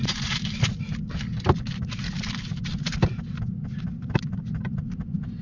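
Rustling and crinkling of a plastic cheese packet being opened and handled, with scattered small clicks and taps, over a steady low hum.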